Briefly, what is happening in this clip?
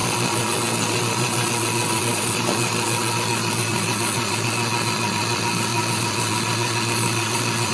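Steady mechanical hum and hiss with a low drone and a few fixed tones, unchanging throughout.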